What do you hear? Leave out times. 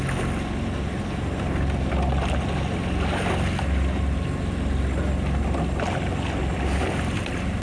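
Low, steady rumble of a small motorboat engine running at low speed, with wind on the microphone.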